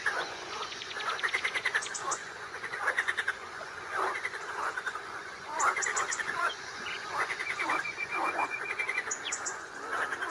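A chorus of frogs croaking: rattling, pulsed calls repeating about once a second, with a few short, high chirps in between.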